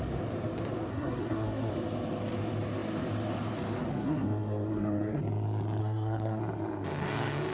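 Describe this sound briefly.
Engines of lowered classic Japanese sedans running through loud exhausts as the cars roll slowly past one after another.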